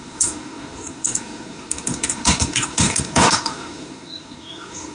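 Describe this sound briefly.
Computer keyboard typing in quick bursts of keystrokes.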